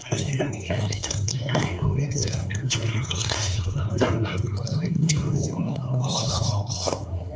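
Close-miked eating of rice and side dishes by hand: wet chewing with many small clicks, over a steady low hum.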